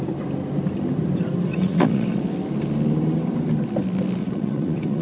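Car engine running steadily, heard from inside the cabin while driving at low speed, with a single sharp click about one and a half seconds in.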